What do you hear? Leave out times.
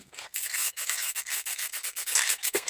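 Cloth rag rubbed in quick, faint strokes over a wooden piece, wiping on a thin coat of varnish.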